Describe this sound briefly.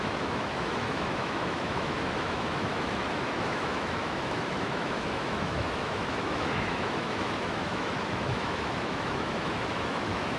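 Shallow river water rushing steadily over a rocky riffle: a constant hiss of moving water.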